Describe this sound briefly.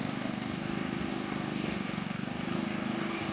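Lawnmower engine running steadily while pulling a plough through garden soil.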